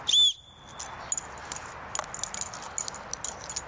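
One short, shrill blast on a small black plastic keychain whistle, about a third of a second in, its pitch rising and then falling.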